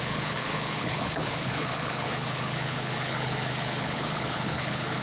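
Steady low mechanical hum under a hiss of outdoor noise, with a single soft click about a second in and a short brushing noise near the end.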